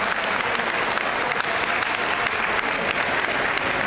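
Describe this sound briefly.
A hall audience applauding steadily, greeting a dog-show award.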